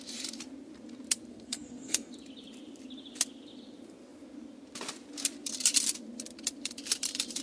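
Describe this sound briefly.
Shock-corded tent pole being unfolded and fitted together.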